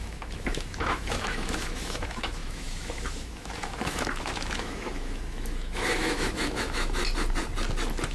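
Plastic packaging of a chocolate box crinkling and rustling as it is handled, with a longer stretch of crinkling about five and a half seconds in.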